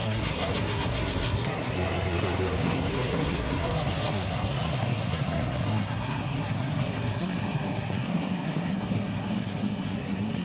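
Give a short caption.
ISEKI rice combine harvester running while it cuts through the paddy: a steady drone of engine and machinery that slowly fades as the machine moves away.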